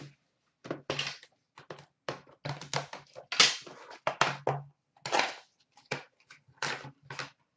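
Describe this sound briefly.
Packaging of a Panini Prime hockey card box being torn and crinkled open by hand, with cards and inner packs handled: an irregular run of crackles, rips and rustles.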